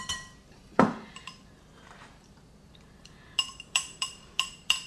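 Glass mixing bowls clinking as beaten eggs are poured from a small glass bowl into a large one. There are a few ringing clinks at the start, a duller knock about a second in, and then a run of ringing clinks, about three a second, near the end.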